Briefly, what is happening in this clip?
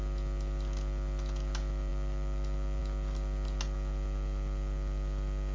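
Steady electrical hum, a low buzz with a ladder of evenly spaced overtones, unchanging throughout. A few faint computer keyboard and mouse clicks sound over it as values are typed in.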